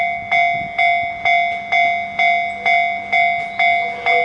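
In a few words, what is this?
crossing bell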